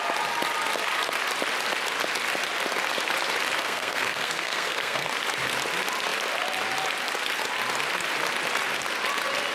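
Audience applauding steadily with many hands clapping, and faint voices in the crowd underneath.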